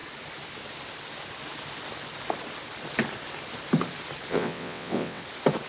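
Footsteps on a hard floor: a man walking at an even pace, the steps starting about two seconds in at a little under two a second, over a faint steady hiss.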